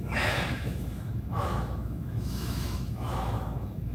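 A man breathing hard through his mouth after a set of sit-ups, about one breath a second. He is winded from exertion.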